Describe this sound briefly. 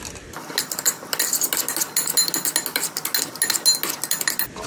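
Kitchen prep sounds: a gritty rustle as seasoning comes out of a spice bottle.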